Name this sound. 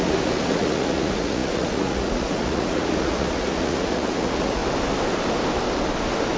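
ocean waves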